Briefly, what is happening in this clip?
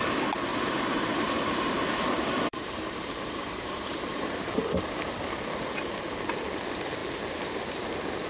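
Foil sachet crinkling and tearing as it is opened, and its contents shaken into a steel mug, over a steady hiss.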